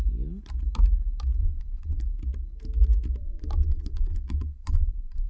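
Computer keyboard typing: an irregular run of key clicks, each with a low thud beneath it, as a terminal command is typed and entered.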